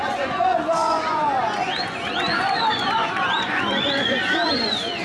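Several voices shouting and calling at once across a football pitch, overlapping, from players and people at the touchline. Higher drawn-out shouts come in the second half.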